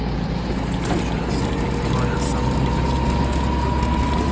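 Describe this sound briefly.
A vehicle driving along a road.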